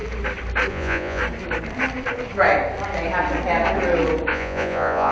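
Dog panting quickly and close to the microphone, about four breaths a second, in the first half, followed by wavering voice-like sounds.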